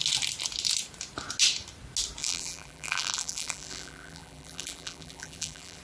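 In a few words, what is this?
plastic bag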